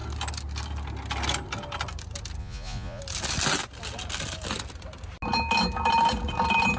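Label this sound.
tractor engine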